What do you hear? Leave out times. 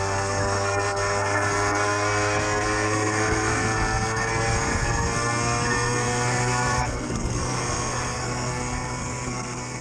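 Suzuki PV moped's 50 cc two-stroke single-cylinder engine accelerating through the gears.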